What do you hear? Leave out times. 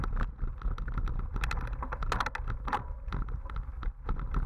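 Wind rushing over the microphone of a camera riding on a Giant XTC 27.5 mountain bike, with the bike rattling and clattering continuously as it runs over a bumpy dirt trail, many sharp knocks and clicks throughout.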